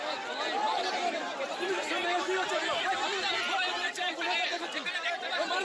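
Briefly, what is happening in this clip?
A crowd of men shouting and talking over one another in a heated confrontation, many loud voices overlapping without a break.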